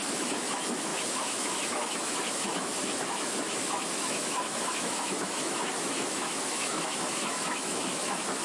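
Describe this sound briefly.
GWR 2800 class 2-8-0 steam locomotive No. 2857 running through a tunnel, heard from the front of the engine: a steady rush of running noise echoing off the tunnel walls.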